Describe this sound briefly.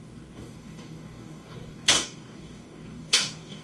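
X-ray tube mount being moved into position.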